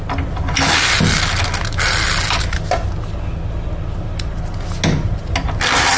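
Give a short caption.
A cordless power tool spins out the bolts of an engine-bay bracket.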